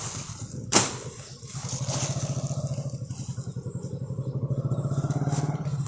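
A single machete chop into weeds about a second in. Then a vehicle engine passes on the road for several seconds: a low, steady pulsing hum that swells near the end.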